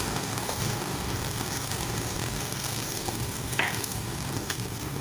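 A freshly cracked egg frying in hot oil in a wok with sliced onions and green chillies, giving a steady sizzle.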